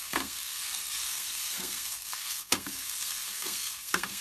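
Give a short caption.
Ketchup-coated rice with sausage sizzling in a nonstick frying pan as it is stir-fried with a wooden spatula.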